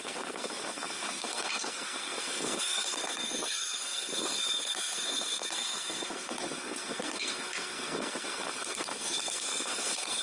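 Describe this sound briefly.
Steel wood chisel tapped with a wooden mallet and pushed by hand into the rim of a wooden wheel: irregular sharp knocks and taps, with the scrape of the blade cutting wood between them.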